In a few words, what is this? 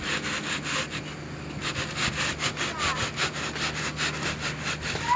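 block mould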